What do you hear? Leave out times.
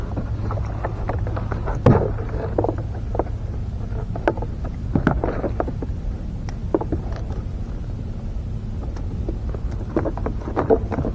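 Steady low rumble with scattered sharp clicks and knocks as a small just-caught fish is handled.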